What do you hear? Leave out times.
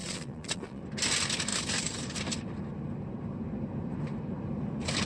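Crinkling and rustling of paper food packaging being handled, in several short bursts, over a steady low hum inside a car's cabin.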